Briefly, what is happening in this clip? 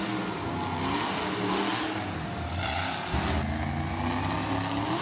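Monster truck engine revving up and down over and over.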